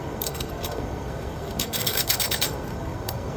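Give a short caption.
Small metal bolts clinking as they are handled and dropped into holes in a metal mounting plate.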